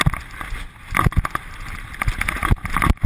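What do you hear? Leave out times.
Mountain bike riding fast over a rocky trail: irregular knocks and rattles from the bike and tyres hitting stones, thickest in two rough stretches, over a steady hiss of tyre and wind noise.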